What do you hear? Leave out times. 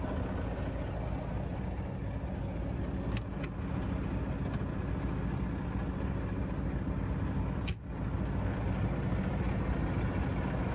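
Semi truck's diesel engine idling steadily, heard up close.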